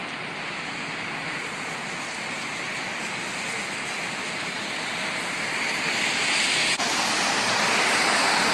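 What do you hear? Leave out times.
Traffic passing on a rain-wet street.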